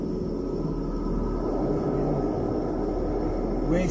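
A steady low rumble of background noise with a faint hum and no distinct events.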